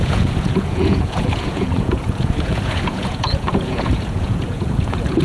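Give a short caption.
Wind buffeting the microphone on a sailboat under way, with water rushing past the hull and a few light knocks and clicks from the deck.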